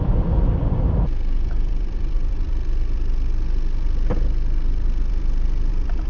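Steady low rumble of road and engine noise heard inside the cabin of a moving Isuzu MU-7 SUV. The noise changes abruptly a little over a second in, and a single sharp click sounds about four seconds in.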